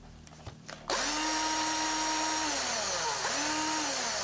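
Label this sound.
power screwdriver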